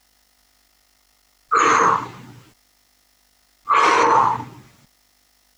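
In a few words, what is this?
breathing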